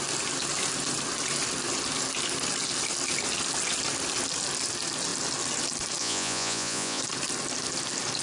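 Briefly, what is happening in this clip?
Pieces of masala-coated catla fish frying in oil: a steady sizzle with fine crackling.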